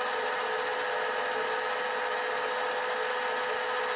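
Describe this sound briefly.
Paulimot PM2500 benchtop metal lathe running, turning down the shaft of a mounting bolt: a steady motor and gear whine made of several held tones.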